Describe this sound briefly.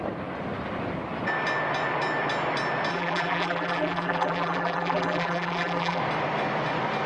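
Passing diesel trains.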